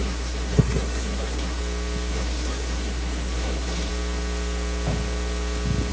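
Steady electrical mains hum with a stack of overtones, with a few brief soft knocks about a second in and near the end.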